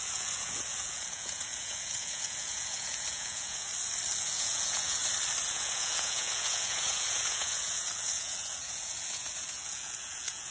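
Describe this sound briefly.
Pork chops sizzling on a wire grill grate over a campfire.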